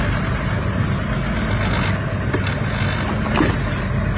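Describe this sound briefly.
Boat engine running steadily under way, with rushing wind and water noise.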